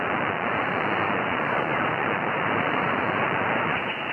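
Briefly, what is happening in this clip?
Shortwave receiver in upper-sideband mode being tuned across the band.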